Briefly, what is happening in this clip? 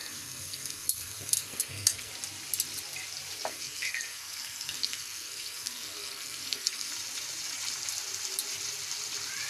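Hot oil sizzling steadily in a frying pan as soaked chana dal (split Bengal gram) is added to a tempering of onions, green chillies and curry leaves.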